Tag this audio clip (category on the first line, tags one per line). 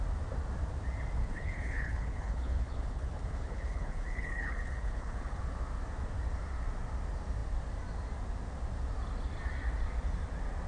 Soundscapes > Nature
natural-soundscape
phenological-recording